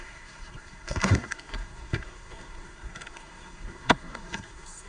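A few knocks and clicks from handling: one heavy knock about a second in, smaller taps after it, and a sharp click about four seconds in.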